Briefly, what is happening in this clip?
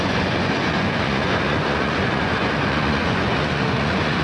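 Freight train hauled by an Rc electric locomotive passing over a level crossing.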